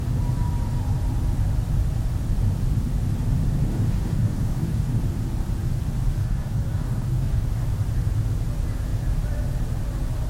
Soundscapes > Nature
Dendrophone is a site-specific sound installation by Peter Batchelor located in Alice Holt Forest, Surrey, UK, that transforms local environmental data into immersive sound textures. These recordings are made directly from the installation’s multichannel output and capture both its generative soundscape and the ambient natural environment. The sounds respond in real-time to three key ecological variables: • Humidity – represented sonically by dry, crackling textures or damp, flowing ones depending on forest moisture levels. • Sunlight energy – conveyed through shifting hissing sounds, juddery when photosynthetic activity is high, smoother when it's low. • Carbon dioxide levels – expressed through breathing-like sounds: long and steady when uptake is high, shorter and erratic when it's reduced. The installation runs on a DIY multichannel system based on Raspberry Pi Zero microcomputers and low-energy amplifiers.